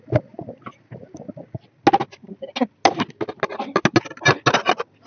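A ladle stirring thick kidney-bean curry in a metal pan, knocking and scraping against the pan in a quick series of sharp clinks that come thickest in the second half.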